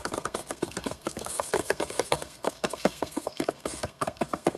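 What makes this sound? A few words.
fingernail tapping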